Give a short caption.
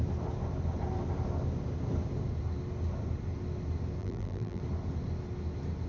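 Train running along the track, heard from inside the carriage: a steady rumble of wheels and running gear with a constant hum over it.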